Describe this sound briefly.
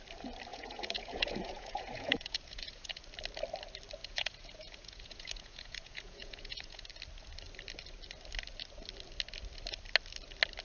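Underwater sound picked up by a camera held below the surface over a coral reef.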